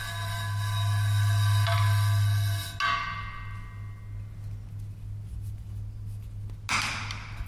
Sound effects > Other
Bowing metal newspaper holder with cello bow 7
Bowing the newspaper holder outside our apartment door. It's very resonant and creepy.